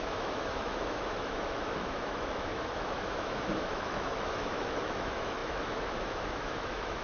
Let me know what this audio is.
Peaceful sounds of the ocean at night, lopping short audio file. Recorded with the Zoom H5 portable recorder and stock stereo X-Y mic attachment. Some loudness and EQ processing in SoundForge and Cubase.